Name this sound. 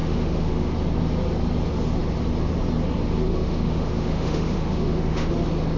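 cat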